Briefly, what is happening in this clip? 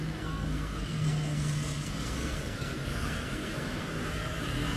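Road traffic running beside the walker.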